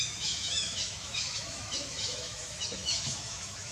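Young macaque giving a run of short, high-pitched squeals, repeated every half second or so, over a low steady hum.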